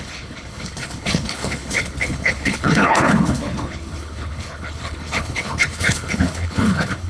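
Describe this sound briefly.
Dogs playing and chasing on grass, faint.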